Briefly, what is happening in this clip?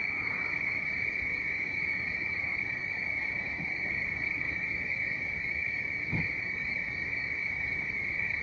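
Crickets and other night insects trilling faintly: a steady, unbroken high trill, with quick, very high ticks scattered irregularly over it.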